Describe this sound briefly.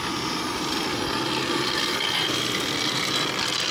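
Hand-cranked cast-iron blower whirring steadily as it fans air into a charcoal fire, with a few light knocks.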